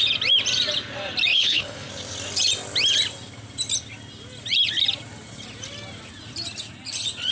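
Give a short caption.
Caged budgerigars chirping and squawking: a steady stream of short, sharp calls in clusters.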